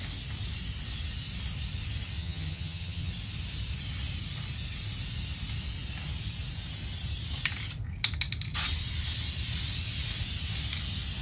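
Aerosol spray-paint can hissing steadily as a first light coat of black high-heat paint goes on. About seven and a half seconds in, the spray stops briefly with a few clicks, then resumes.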